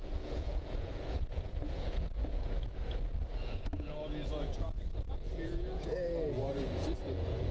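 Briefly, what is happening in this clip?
A 2018 Jeep Wrangler Rubicon Unlimited's 3.6-litre six running as it drives a small demo track with its roof off: a steady low rumble with frequent knocks and rattles from the ride.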